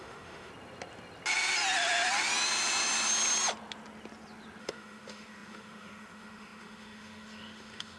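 Power drill running for about two seconds while boring into wood: its pitch sags under load and recovers before it cuts off abruptly. It is drilling the eye sockets of a chainsaw-carved eagle.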